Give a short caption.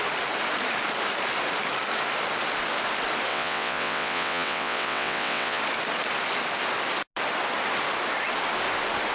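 Steady rush of running water.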